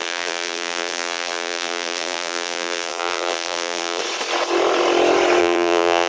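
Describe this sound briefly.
Passenger train running, heard from an open coach door.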